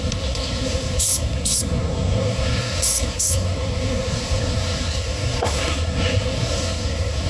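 Aerosol can of white spray paint hissing in four short bursts, in two pairs, a couple of seconds apart. A single sharp click a little past halfway through.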